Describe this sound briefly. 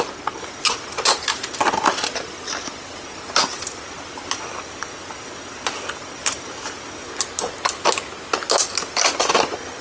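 Scissors cutting through a plastic blister pack.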